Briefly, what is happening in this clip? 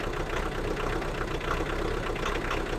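Three-cylinder diesel tractor engine idling steadily, cold, just after a hard start, which the owner puts down to failed glow plugs.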